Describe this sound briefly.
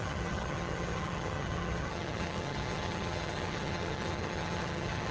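John Deere 5085M tractor's four-cylinder diesel engine running steadily under way, heard from the cab, with a strong low hum.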